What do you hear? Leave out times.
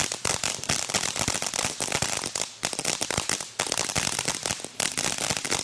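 Ground fountain fireworks spraying sparks, with a steady hiss and dense, rapid crackling throughout.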